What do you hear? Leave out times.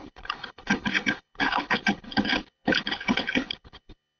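Great tit inside a wooden nest box, pecking and scrabbling at the wood while cleaning out the box before nesting.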